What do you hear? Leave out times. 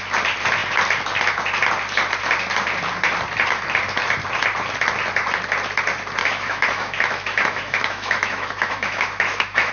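An audience applauding.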